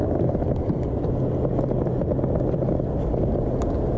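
Steady low engine rumble with a steady hum.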